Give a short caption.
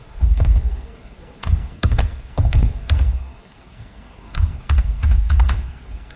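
Typing on a Mac computer keyboard.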